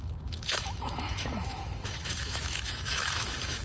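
Plastic wrapping being slit with a knife blade and peeled off by hand: one sharp snap just under a second in as the plastic gives, then soft crinkling and rustling of the wrap.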